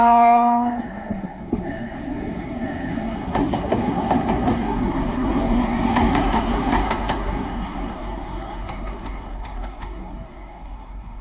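M62-class Soviet-built diesel locomotive, whose engine is a two-stroke V12, sounding its horn in one loud steady chord that stops about a second in. It then passes close by with its engine running, and its wheels click sharply over the rail joints for a few seconds around the middle before the sound fades away.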